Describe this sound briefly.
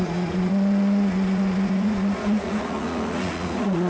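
Volvo 850 race car's five-cylinder engine heard from inside the cabin, running hard under load on track. The steady engine note breaks off and drops again and again as the driver shifts gears and lifts for corners.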